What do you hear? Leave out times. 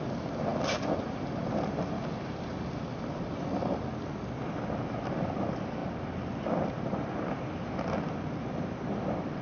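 Oxy-acetylene torch flame (DHC2000, #2 tip at low pressure) hissing steadily while it melts a pure cast iron filler rod into a cast iron intake manifold.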